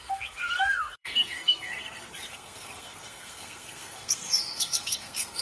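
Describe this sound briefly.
Birds chirping and singing: high rapid twittering and a run of about six short rising-and-falling whistles over a string of quick lower notes.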